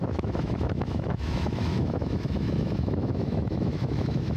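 Wind rushing and buffeting over the microphone of a camera on a moving motorcycle, with the motorcycle's engine running underneath.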